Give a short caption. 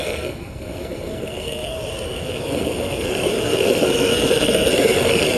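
Gmade Sawback RC scale crawler's Holmes Hobbies 27-turn brushed motor and gear drivetrain whining as it crawls up a rock slab. The whine swells and fades with the throttle and drops out briefly a few times.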